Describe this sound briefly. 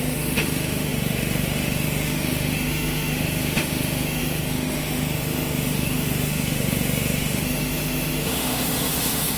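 Small petrol-engine pressure washer running steadily, its water jet hissing against a cast-iron diesel engine block and cylinder head.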